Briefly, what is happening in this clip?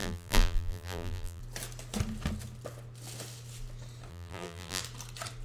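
Foil trading-card pack wrappers crinkling and rustling as they are handled.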